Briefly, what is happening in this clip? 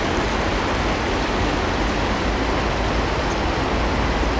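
Steady rushing of flowing stream water, with a low rumble that swells at times.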